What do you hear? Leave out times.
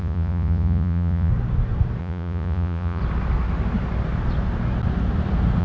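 Motorbike engine running steadily, with a rushing hiss over it.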